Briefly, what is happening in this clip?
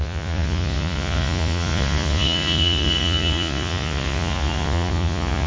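Road traffic noise in heavy rain, a steady rumble of vehicle engines and tyres.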